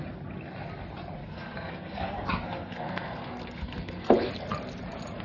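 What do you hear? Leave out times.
A French bulldog's small noises over a steady outdoor background.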